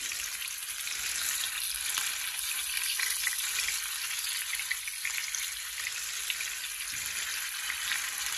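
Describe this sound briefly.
Marinated chicken drumsticks frying in hot oil in a non-stick pan.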